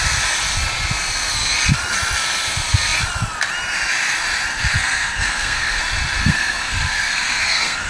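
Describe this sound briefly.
Cordless drill spinning a wire brush against a rusty cast-iron fire hydrant, scrubbing off rust and old paint to prepare it for painting.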